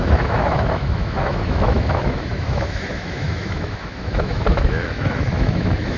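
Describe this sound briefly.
Small waves breaking and washing up a sandy beach, mixed with wind buffeting the microphone in a steady low rumble.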